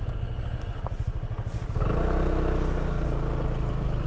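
Motorcycle engine running under way while riding. About two seconds in, its note steps up and gets louder.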